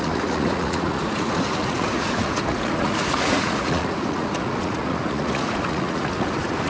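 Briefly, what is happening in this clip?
Steady rush of a shallow river running over stones, with a few brief splashes as a hooked rainbow trout thrashes at the surface and is netted.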